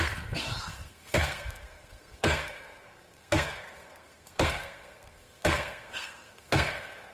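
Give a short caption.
Fiskars 28-inch chopping axe's composite handle being slammed against the trunk of a dead hardwood tree in deliberate overstrikes.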